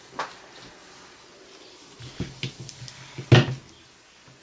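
Knocks and clicks of a soap loaf being handled in a plastic-and-wood wire soap cutter as a thin end sliver is trimmed off: one click near the start, a run of knocks a little over two seconds in, and the loudest knock about three and a half seconds in.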